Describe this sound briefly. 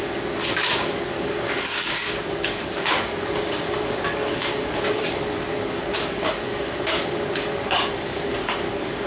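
Electrical cable and a small plug box being handled, with scattered clatters and knocks.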